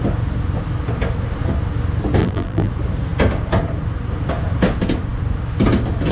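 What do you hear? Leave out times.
Irregular metallic knocks and clanks as a window regulator's metal arms are worked back through the access opening of a pickup's door and bump against the door's sheet-metal inner panel, over a steady low rumble.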